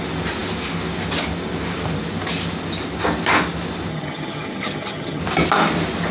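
A few short knocks of a kitchen knife and tomato halves on a plastic chopping board, the loudest about five and a half seconds in, over a low steady hum.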